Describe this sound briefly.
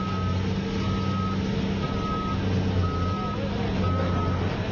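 Heavy diesel engine of a CAT demolition excavator running steadily while its attachment breaks up a concrete building wall.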